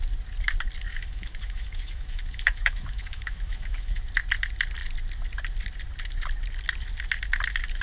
Meramec River, Ballwin, Missouri, USA - Meramec River Hydrophone
Hydrophone recording of Meramec River while floating in river
Saint Louis County, Missouri, United States, 22 August 2021